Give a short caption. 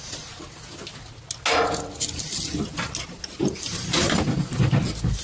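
Scattered clinks and knocks of hand tools and an angle grinder being handled and set down on a workbench, with no motor running.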